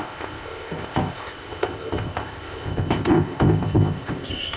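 Hand shovels scooping and tipping imitation coal lumps into a play locomotive firebox: irregular knocks and clattering, busiest and loudest about three seconds in.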